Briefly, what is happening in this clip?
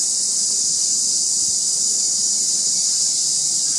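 Steady, high-pitched chorus of insects drones on without a break.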